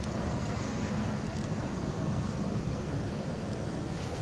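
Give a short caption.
Steady low outdoor rumble with a few faint, short ticks scattered through it.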